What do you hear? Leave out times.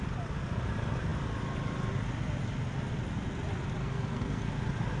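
Several motor scooters running slowly in a steady low drone as they creep through a crowded open-air market lane, with a constant murmur of shoppers' voices and now and then a louder call.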